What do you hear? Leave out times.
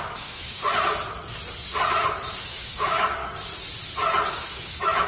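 Paint sprayer spraying black dryfall onto a metal HVAC duct in a series of trigger pulls.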